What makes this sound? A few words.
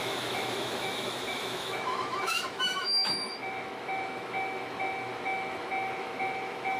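train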